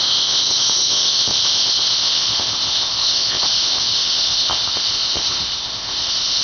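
A steady, high-pitched drone of rainforest insects, with a few faint scattered clicks.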